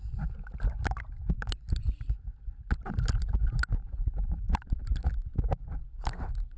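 Pool water sloshing and splashing around a waterproof action camera at the surface, with a heavy low rumble and frequent short knocks as the camera is handled and bobs in and out of the water.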